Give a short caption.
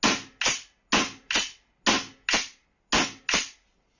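A Golden Eagle AR-15 gas blowback airsoft rifle dry-firing with no BB, barrel or hop-up chamber, its bolt cycling on each shot. About ten sharp reports sound in quick succession, often in pairs.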